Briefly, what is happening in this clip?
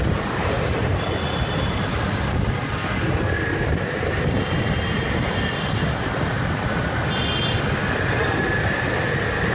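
Busy street traffic: a steady rumble of motorbike engines and road noise.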